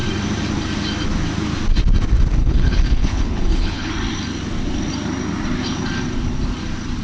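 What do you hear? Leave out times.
Kirovets K-700A's 14.9-litre YaMZ-238NB V8 diesel working steadily under load while pulling a disc cultivator, with a thin high whistle over the engine note.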